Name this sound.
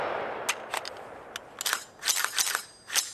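rifle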